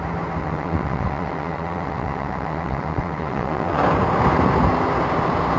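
Alstom X 73500 diesel railcar's engines idling at a standstill, a steady drone. About four seconds in it grows louder, with a higher rushing sound added.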